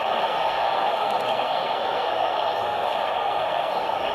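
Steady outdoor background noise: an even hiss with no distinct events, carrying faint high pips that repeat several times a second.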